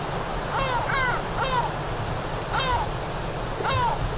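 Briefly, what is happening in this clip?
Lesser black-backed gulls calling: about a dozen short calls, each falling in pitch, irregularly spaced and some coming in quick pairs.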